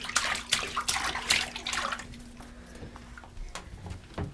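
Bath water splashing and dripping in a bubble bath, a flurry of small splashes in the first two seconds, then only a few scattered drips.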